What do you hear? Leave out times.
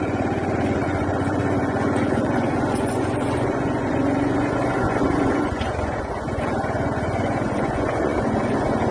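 Two-wheeler's engine running steadily while riding, with road and wind noise from the moving ride.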